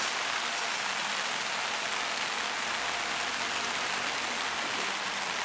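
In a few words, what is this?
floodwater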